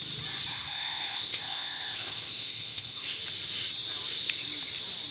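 Crickets chirring: a steady, high-pitched insect chorus that does not let up, over a low rumble of riding noise with a few faint clicks.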